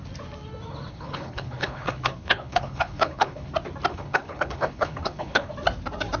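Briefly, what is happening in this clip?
Chicken clucking.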